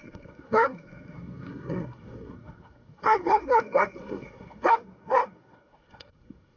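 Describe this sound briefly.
A Sage Ashayeri, an Iranian shepherd dog, barking repeatedly in short bouts of one to four barks, about eighteen barks in all.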